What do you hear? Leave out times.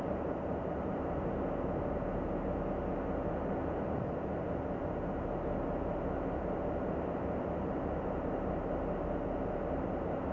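SNCF BB 75000-class diesel locomotive's engine running steadily while the locomotive turns on a roundhouse turntable.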